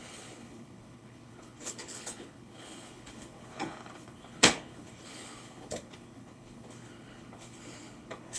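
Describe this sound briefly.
A few sharp clicks and knocks close by.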